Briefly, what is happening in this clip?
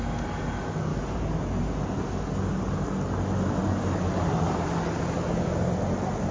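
Street traffic and wind on the microphone: a steady rumble of car engines and tyres on a snowy road.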